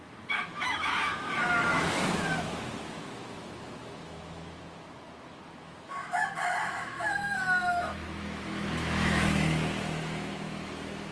Ubud, Bali, Indonesia - Roosters of Ubud
Roosters are everywhere in Bali - these guys where found by the side of the road, kept in baskets to sell (I presume) - H4n, Stereo Internal Mics, 120 degrees
Kabupaten Gianyar, Bali, Indonesia, 13 April 2014, 10:00